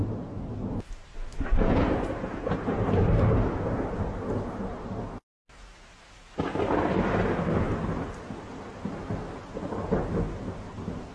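Thunder rolling and rumbling during a thunderstorm, with rain in the background. The loudest peals come about one and three seconds in; the sound breaks off abruptly near the middle, then another rumble builds and slowly fades.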